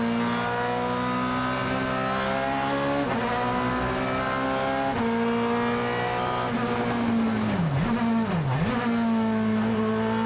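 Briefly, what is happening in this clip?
Ferrari F430 GT2/GTC racing car's 4.0-litre V8 engine at full race pace, heard from inside the cockpit.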